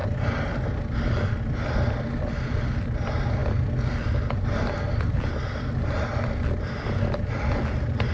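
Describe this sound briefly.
A bicycle being pedalled slowly up a very steep road: a steady low rumble of road and wind noise.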